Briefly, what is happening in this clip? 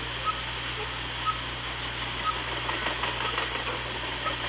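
Loaded coal train's hopper cars rolling past on steel wheels: a steady rumbling hiss of wheels on rail that swells and eases a little.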